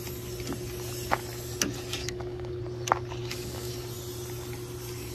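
Aerosol can of Krown rust inhibitor hissing as it sprays through an extension straw into a truck tailgate's cavities. The hiss stops for about a second near the middle, with a few sharp clicks. A steady low hum runs underneath.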